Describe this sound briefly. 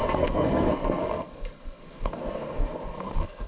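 Splashing, knocks and handling noise as a freshly caught bass thrashes while it is lifted over a fishing kayak and held by the lip, with scattered sharp clicks over a steady low rumble.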